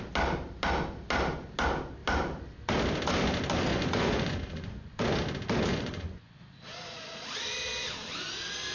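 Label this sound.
hammer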